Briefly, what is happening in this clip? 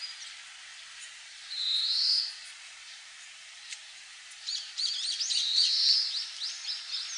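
Oriental greenfinch singing.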